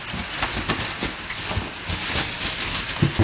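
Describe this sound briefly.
Handling noise from a cardboard box with plastic wrap: scattered crinkles and light taps.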